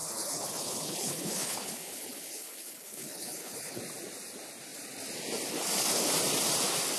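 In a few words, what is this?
ocean waves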